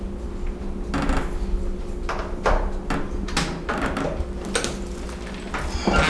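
Scattered clicks and knocks from a door lock and hand tools being handled, about half a dozen short sharp sounds, over a steady low room hum.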